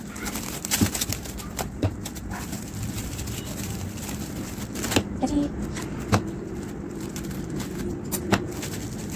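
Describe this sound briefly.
Cling film crinkling and rustling as hands wrap boiled eggs and thin wooden sticks in it.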